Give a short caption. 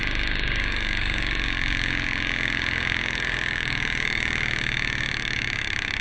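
Stuart Models 10V single-cylinder vertical model steam engine running on compressed air: a steady, fast exhaust beat with a continuous hiss of air.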